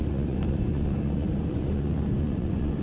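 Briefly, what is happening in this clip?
Airbus A321 cabin noise in flight shortly after takeoff: the jet engines and rushing air heard from a window seat over the wing, a steady low rumble with a faint steady whine above it.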